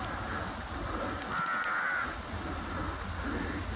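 A bird gives one short harsh call about one and a half seconds in, over a faint, steady low rumble.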